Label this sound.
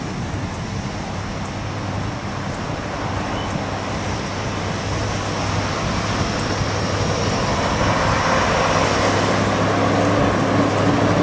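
car engine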